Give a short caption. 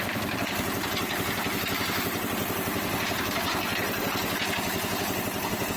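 Small engine of a drum concrete mixer running steadily, with scattered scrapes and knocks of shovels and stones throughout.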